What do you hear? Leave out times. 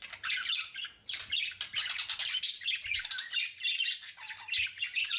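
Budgerigars chattering and warbling without a break, a dense run of short chirps and calls.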